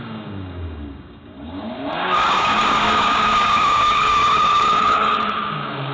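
Turbocharged 2.0 litre four-cylinder engine revving up with a rising note, then a very loud tyre squeal held steady for about three seconds as the car launches away with wheelspin, fading near the end.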